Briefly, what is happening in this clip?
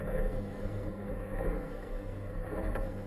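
Motor of an inflatable (RIB-style) committee boat running steadily under way through choppy water.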